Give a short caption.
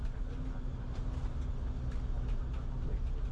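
Bus in motion heard from inside: a steady engine and road rumble.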